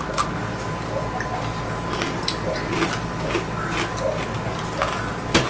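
Crisp chocolate sandwich cookies being bitten and chewed: scattered short crunches about a second apart, the sharpest a little before the end.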